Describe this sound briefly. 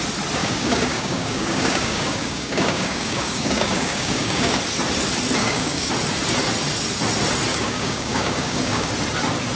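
BS & Sons bolt head trimming machine running, its ram trimming bolt heads in a steady, rapid clatter of metal knocks.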